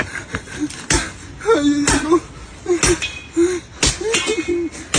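Blade chopping into a living tree trunk: five sharp strikes about a second apart, with short vocal cries between the strikes.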